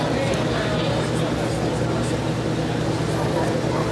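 Indistinct voices from onlookers over a steady low hum.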